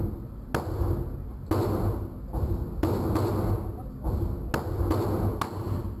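Gunshots fired in an indoor shooting range, about seven at uneven intervals, each ringing out briefly off the range walls.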